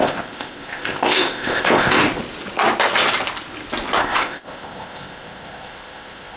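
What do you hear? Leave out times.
Footsteps crunching and clattering over loose broken brick, plaster and wood debris, an irregular run of crunches and knocks.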